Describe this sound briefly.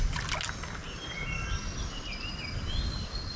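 Birds chirping in short calls over a quiet river bank.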